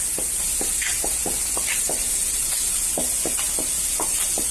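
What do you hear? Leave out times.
Light footsteps on a hard floor, with small taps from the handheld phone, over a faint steady hiss.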